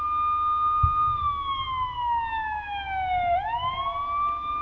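Siren wailing: a held high tone slides slowly down over about two seconds, then climbs quickly back up and holds again.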